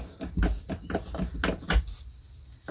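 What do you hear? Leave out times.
Small screwdriver working a screw on a chainsaw's housing.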